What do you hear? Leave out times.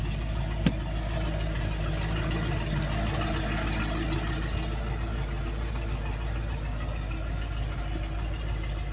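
An engine idling steadily with a low, even hum.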